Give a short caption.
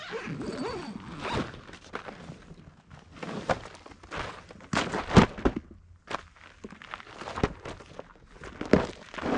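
Irregular thunks, knocks and scuffs of an inflatable paddleboard and its hand pump being handled and set up, with a couple of longer rushing sounds.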